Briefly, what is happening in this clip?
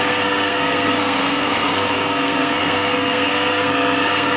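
Snowmobile engine running at a steady, even pitch.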